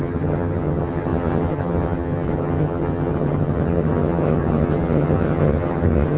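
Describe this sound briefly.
Wind buffeting the microphone on a moving motorcycle, with the engine's low, steady hum underneath.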